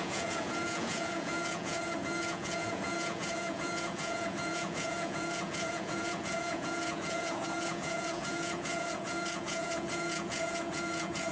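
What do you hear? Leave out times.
Laser engraving machine raster-engraving granite, its head sweeping rapidly back and forth.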